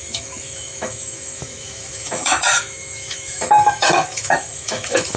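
Metal kitchen utensils and cookware clinking and knocking: a sharp clatter about halfway through, a cluster of louder knocks and clinks a little later, then a few lighter clicks near the end.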